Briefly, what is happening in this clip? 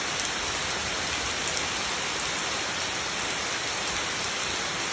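Steady rain falling on broad leaves and a muddy garden path, an even hiss of drops throughout.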